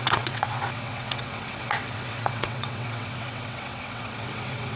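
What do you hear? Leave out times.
Sparse light taps and clicks over a faint steady hum.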